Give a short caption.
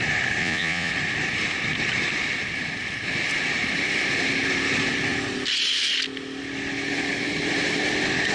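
Motorcycle riding at steady speed: constant wind and road rush over the mic, with the engine note underneath slowly rising.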